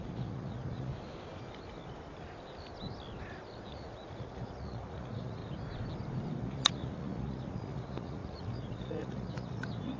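Steady wind rumble on the microphone, with a single sharp click about six and a half seconds in as a 58° wedge strikes a golf ball for a short chip shot.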